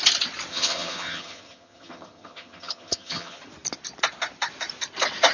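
A sharp click right at the start, then about a second and a half of soft rustling, followed by scattered faint clicks and taps.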